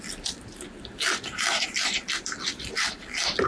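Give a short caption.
Close-miked eating sounds: biting and chewing chicken liver and gizzard curry with rice, with many short mouth clicks and crackles throughout.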